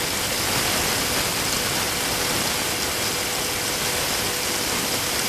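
Steady hiss with a faint steady hum underneath.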